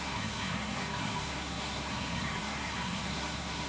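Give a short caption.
A steady low hum that holds the same pitch and level throughout.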